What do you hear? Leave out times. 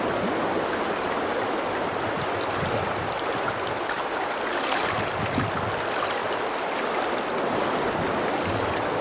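River water running steadily past a gravel shore, with a few faint ticks over the constant rush.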